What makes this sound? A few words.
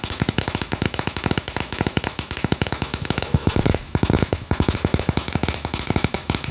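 fingernail tapping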